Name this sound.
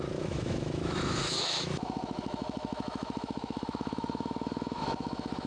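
motorcycle engine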